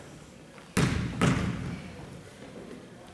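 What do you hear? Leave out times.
Basketball bouncing on a hardwood gym floor.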